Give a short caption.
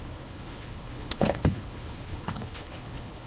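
A scattering of short knocks and taps from handling a paperback textbook at a desk, over a steady faint room hiss.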